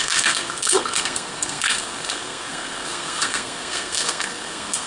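A few sharp crinkles and clicks of a plastic snack wrapper in the first two seconds, then sparse faint crunching as a crispy rice cereal bar is chewed.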